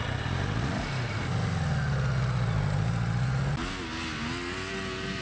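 Small off-road engine running and revving, its note changing about three and a half seconds in.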